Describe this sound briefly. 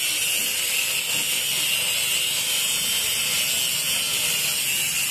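Angle grinder running steadily while it grinds into a motorcycle's steel main stand bracket, a high whine over a grinding hiss.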